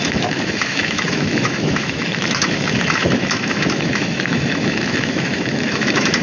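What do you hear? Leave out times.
Bicycle tyres rolling over a gravel and sand path: a steady crunching hiss full of small crackles and ticks from the grit under the wheels.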